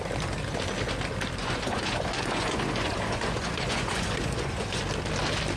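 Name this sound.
pickup truck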